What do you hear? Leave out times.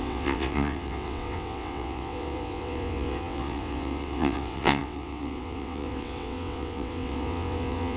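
Diesel engine of a CAT 312BL hydraulic excavator running steadily at working speed, with its pitch wavering slightly under load. Over it come irregular clusters of sharp knocks and clatter from the bucket digging into rock and soil.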